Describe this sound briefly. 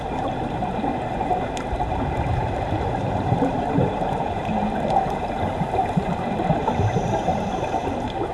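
Scuba breathing heard underwater.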